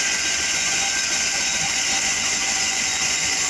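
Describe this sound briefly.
2008 Chevrolet Avalanche's 5.3-litre V8 idling in drive, heard close up in the open engine bay as a steady mechanical whir with a high hiss.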